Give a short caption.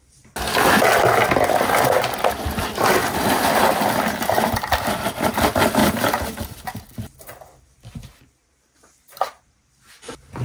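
Small hard plastic purge nuggets of waste 3D-printer filament tumbling into a cardboard box.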